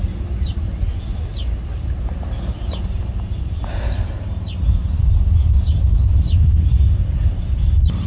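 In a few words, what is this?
wind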